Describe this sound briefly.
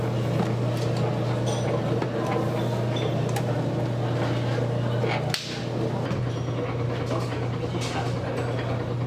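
Steady machine hum of kitchen equipment.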